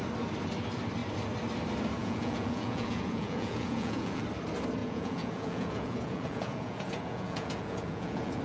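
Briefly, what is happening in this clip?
Miniature ride-on train running along its track, a steady rumble and hum with the wheels clicking now and then on the rails.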